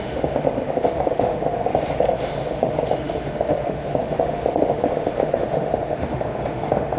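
Garment steamer running, a steady hiss with fine crackling as its nozzle steams an open wallpaper seam to moisten and soften the paper for regluing.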